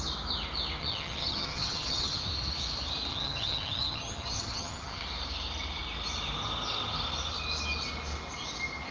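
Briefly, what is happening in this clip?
Birds chirping in rapid high-pitched trills that come and go, over a low steady rumble.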